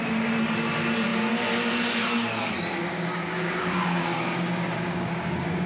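Historic race cars running hard on a street circuit: engines at high revs, with two cars passing close, each a quick fall in pitch, about two and four seconds in, over the steady drone of others approaching.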